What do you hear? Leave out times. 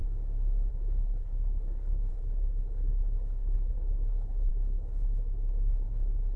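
A steady low rumble with no distinct events, the low background hum of the store's ambience.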